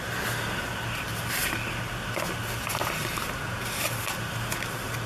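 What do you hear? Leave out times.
Paper and planner stickers being handled on a desk: light rustling and about five small sharp clicks, over a steady low hum.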